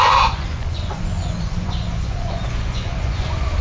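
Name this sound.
goose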